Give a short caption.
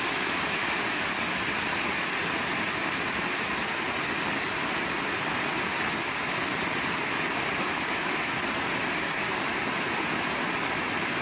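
Heavy rain falling steadily, a dense, even wash of drops with no let-up.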